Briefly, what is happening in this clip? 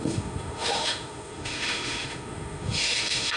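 Kitchen dishes and a lid being handled: a few sharp knocks and clinks.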